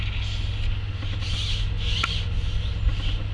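Outdoor ambience at the lakeside: a steady low rumble with soft rustling, and one sharp click a little over two seconds in.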